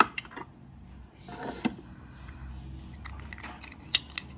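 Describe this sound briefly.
Scattered sharp clicks and light clatter of tiny toy kitchen pieces being handled: the tiers and lid of a miniature steamer pot knocking together, and small plastic drawers sliding open and shut.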